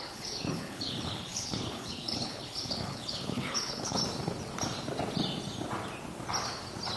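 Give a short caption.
A ridden horse's hoofbeats on the soft dirt footing of an indoor arena, a run of dull thuds as it moves around the ring, with short high chirps scattered through.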